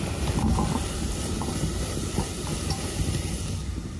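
Steady sizzling hiss from a hot clay pot of boiled tender jackfruit, with a few soft knocks as a ladle crushes the jackfruit. The hiss fades near the end.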